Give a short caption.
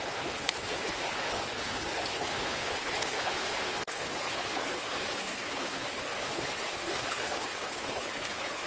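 Stream water running steadily.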